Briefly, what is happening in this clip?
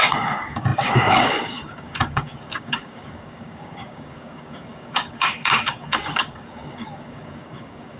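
Hands working a cuckoo clock's wooden case and brass movement: irregular clicks and taps of metal parts and wood, with some rustling.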